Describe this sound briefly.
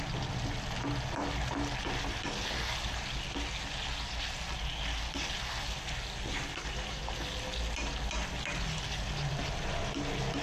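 Rajma and potato curry cooking in a pan while a spoon stirs it, with a steady sizzle and frequent sharp clicks of the spoon against the pan.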